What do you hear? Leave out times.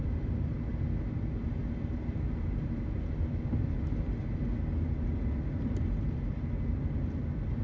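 Steady road and engine noise inside a moving car's cabin.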